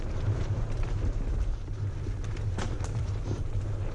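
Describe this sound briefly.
Mountain bike descending a leaf-covered dirt singletrack, heard from a helmet-mounted camera: a heavy low rumble of wind on the microphone, the tyres rolling over dirt and leaves, and frequent rattles and knocks from the bike over bumps.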